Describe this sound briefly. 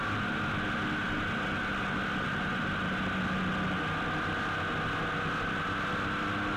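Honda GL1800 Gold Wing motorcycle riding at steady road speed: a loud, steady rush of road and wind noise with the flat-six engine's hum underneath.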